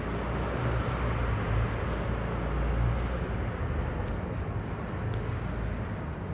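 Steady low rumble of city traffic and background noise, with faint light ticks of footsteps on concrete.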